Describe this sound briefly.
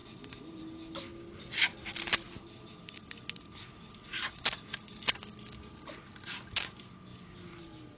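Reinforced tape being pulled off its roll and wrapped around prismatic battery cells, with scattered sharp crackles and clicks over a steady low background hum.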